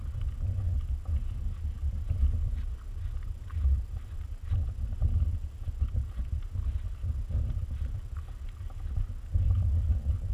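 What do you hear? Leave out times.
Wind buffeting a small camera's microphone: an uneven low rumble that swells and drops, with a few faint ticks over it.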